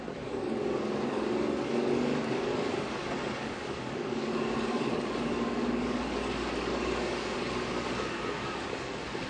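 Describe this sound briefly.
Suzuki Every kei van with Auto Gear Shift, its three-cylinder 660 cc engine heard from inside the cargo area.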